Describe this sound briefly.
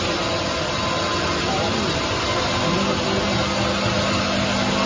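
Sawmill band saw running without cutting while its log carriage carries a teak log up to the blade: a steady mechanical noise with a low hum that comes and goes.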